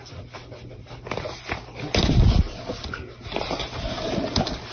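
A hardcover picture book being handled and turned around: a soft thud about two seconds in, then light rustling and a couple of small clicks.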